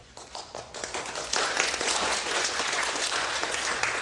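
Audience applauding: a few scattered claps at first, swelling within about a second and a half into full, steady applause.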